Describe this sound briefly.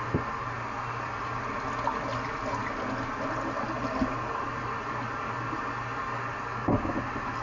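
A kitchen knife taps sharply and irregularly as it chops a habanero pepper on a paper plate, over a steady hum.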